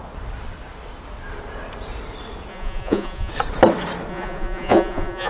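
Sharp knocks on wood starting about two and a half seconds in, two of them loud: a knife cutting an onion on a wooden chopping board and drinking glasses being set down on the wooden table.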